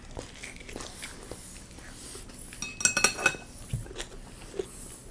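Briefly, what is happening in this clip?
Eating sounds: soft chewing and biting.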